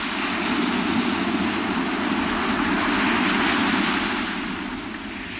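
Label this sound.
ocean waves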